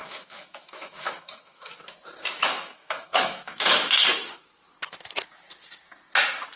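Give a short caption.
Scattered clicks, scrapes and rustles of a cable connector being fumbled one-handed against a circuit board, without going in.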